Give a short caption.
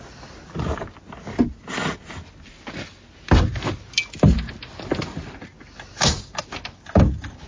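Irregular knocks, thumps and rustling from a rooftop tent being folded down and its sides tucked in by hand against the roof rack.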